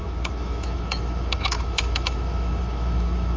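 Light clicks and taps of a screwdriver working a small screw on a pole saw's gear head: about ten sharp separate clicks, bunched together in the middle, over a low steady rumble.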